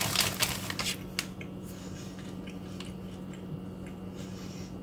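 A person chewing a mouthful of light, crispy puffed snack, with sharp crunches in the first second or so, then quieter chewing.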